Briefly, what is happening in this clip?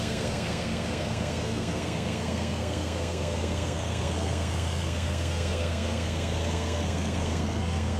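Steady drone of a C-130 Hercules transport's four turboprop engines running, with a strong constant low hum underneath.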